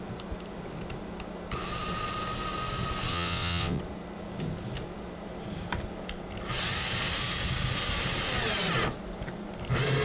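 Cordless drill driving Phillips screws through a wooden panel into dowel supports, in two runs of about two seconds each. The motor's whine rises at the end of the first run and drops away at the end of the second as the screw seats. A short final burst comes near the end.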